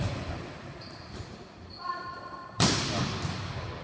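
A volleyball struck hard in a spiking drill: one sharp smack about three seconds in that rings on in a large hall, with a player's voice calling out just before it.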